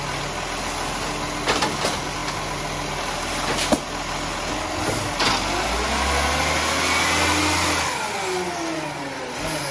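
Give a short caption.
Side-loader garbage truck running on the street: its diesel engine idles, rises in pitch as the truck moves off and drops again as it slows, with air-brake hiss and a couple of sharp metallic knocks.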